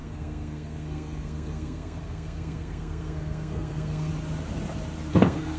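Snowplow truck's engine running steadily as its blade pushes through deep snow, with a brief louder sound about five seconds in.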